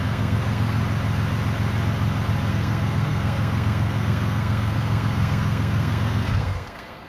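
Exhaust of a 2004 Pontiac Grand Prix GTP's supercharged 3.8-litre V6 idling steadily through a resonator-delete setup with two SS409 two-chamber mufflers and stock tips. The engine is shut off near the end and the sound stops abruptly.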